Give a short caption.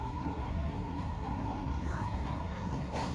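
SMRT C151C metro train heard from inside the car as it pulls away.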